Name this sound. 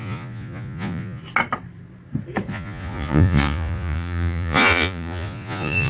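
metal parts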